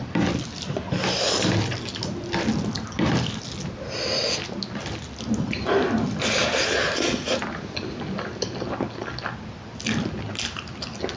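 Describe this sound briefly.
Close-miked chewing of a mouthful of rice, egg curry and greens eaten by hand: soft wet chewing broken by many irregular short clicks.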